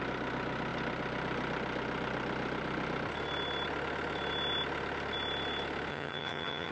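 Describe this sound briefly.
Yanmar compact tractor's diesel engine running steadily, its sound changing abruptly several times. A high, regular reversing alarm beeps in two long runs.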